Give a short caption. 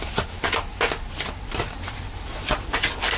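A tarot deck being shuffled by hand: a steady run of quick, irregular card clicks and slaps.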